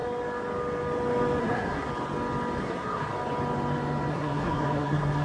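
Steady mechanical drone of a Trane air-cooled chiller's running machinery, holding several steady tones; a low hum grows stronger about two thirds of the way through.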